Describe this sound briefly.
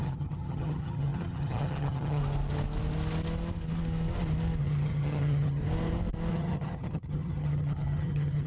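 Car engine heard from the open cockpit during an autocross run, its revs rising and falling over and over as the car accelerates and slows through the cones, with steady wind and road rumble underneath.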